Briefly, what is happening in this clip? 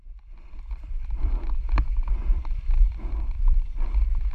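Mountain bike descending a dirt trail at speed: wind rushing over the camera microphone and tyres rolling over the ground.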